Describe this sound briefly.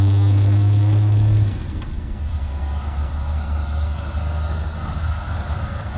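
Diesel engine of a loaded Hino coal dump truck passing close, running loud and steady with its engine note slowly rising.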